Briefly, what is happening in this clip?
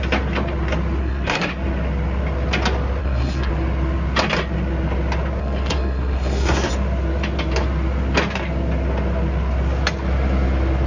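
Doosan DH55 mini excavator's diesel engine running steadily, with hydraulics working as the boom, arm and bucket move, and scattered clanks and knocks from the bucket and tracks on rubble.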